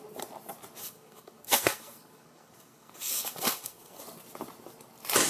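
Large cardboard box being torn open by hand: flaps pulled apart and cardboard ripping and scraping, with louder rips about one and a half seconds in, mid-way, and near the end.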